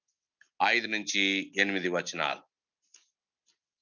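A man's voice speaking for about two seconds over a video-call connection, cut off to dead silence either side, with a couple of faint clicks.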